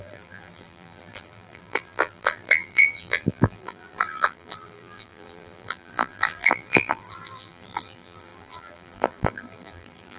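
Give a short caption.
Baby monkey giving short high squeaking calls in small groups.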